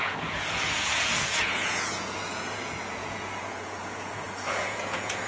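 Vacuum cleaner running with its nozzle on carpet, the whoosh of the suction rising and falling as the head is pushed back and forth. A brief sharp click about one and a half seconds in.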